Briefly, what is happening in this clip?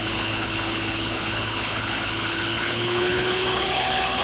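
Isuzu water tanker truck running its pump to feed a roof-mounted water cannon, a steady machine whine over the rush of the water jet.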